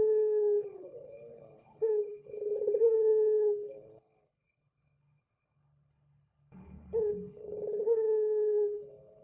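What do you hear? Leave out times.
Barbary dove (puter) cooing loudly over and over.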